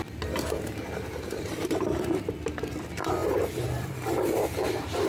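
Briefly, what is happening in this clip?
Metal spoon stirring a thick shrimp cream sauce in a metal pot, with irregular clinks and scrapes of the spoon against the pot.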